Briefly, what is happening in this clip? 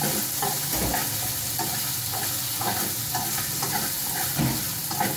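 Beef and onions sizzling in a frying pan while being stirred with chopsticks, with scattered clicks and taps of the chopsticks against the pan.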